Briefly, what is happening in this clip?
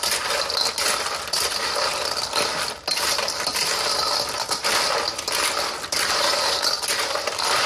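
Many small clam shells clattering and clinking against one another in a dense, continuous rattle that starts and stops abruptly.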